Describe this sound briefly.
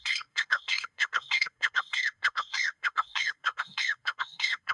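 Grey francolin calling.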